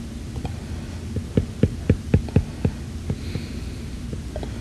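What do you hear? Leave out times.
Stylus tapping on an iPad's glass screen in quick, irregular light taps as short pencil strokes are drawn, over a low steady hum.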